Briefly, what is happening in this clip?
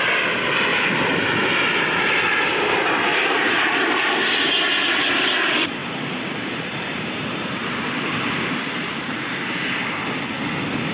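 Military jet engine noise across edited shots: an F-16E/F Block 60 fighter passing.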